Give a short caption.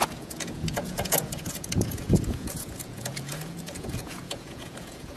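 Scattered metallic clicks and taps of a screwdriver and pliers working at a car's front disc brake caliper, prying at the pads' retaining pins and cotter pins to remove the brake pads.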